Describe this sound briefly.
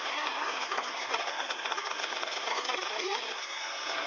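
Snowmobile engine running as the machine rides through snow, its pitch rising and falling again and again as the throttle is opened and eased.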